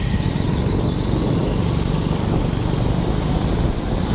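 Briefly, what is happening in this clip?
Onboard sound of a rental go-kart running flat out: its engine drones steadily, and the tyres squeal through the corners several times, each squeal sliding down in pitch.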